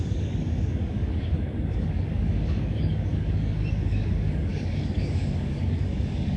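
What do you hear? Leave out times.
Open-air background with a steady low rumble.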